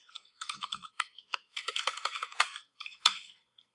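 Typing on a computer keyboard: a quick run of keystrokes, then one louder key strike a little after three seconds in.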